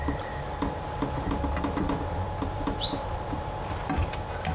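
A large spoon scraping and tapping in a coated frying pan as cooked spinach rice is scooped out: a string of irregular light clicks and scrapes, with one brief high squeak about three seconds in.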